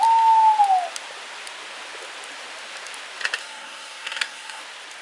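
An owl hooting once: one held note that drops in pitch at the end. A wood campfire crackles in a few faint ticks around the middle of the clip.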